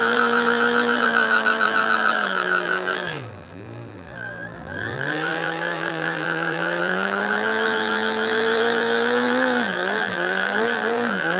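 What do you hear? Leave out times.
A Suzuki GSX750F's inline-four engine is held at high revs during a burnout, its rear tyre spinning and squealing against concrete.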